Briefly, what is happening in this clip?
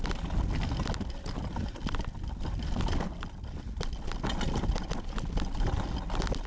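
Hardtail mountain bike clattering down a rocky trail: rapid, irregular knocks and rattles of the bike and its duct-taped handlebar camera jolting over rocks, over a steady low rumble of tyres and wind.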